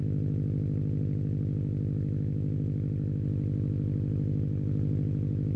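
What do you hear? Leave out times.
2015 Subaru WRX STI's turbocharged flat-four idling steadily on a cold start through a Tomei Expreme Ti titanium cat-back exhaust.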